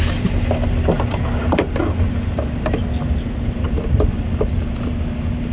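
Scattered small clicks and rustles of a hand rummaging among loose wiring and plastic inside a car's opened dashboard, over a low steady hum.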